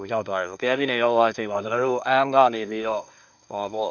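A man speaking Burmese in a steady talking voice, pausing briefly near the end. Behind him a high insect trill, typical of crickets, keeps stopping and starting.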